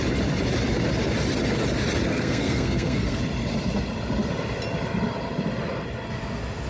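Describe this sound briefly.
Diesel locomotive hauling a freight train of empty bulk cement tank wagons past.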